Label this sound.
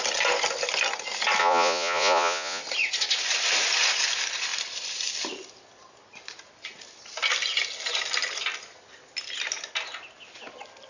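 charcoal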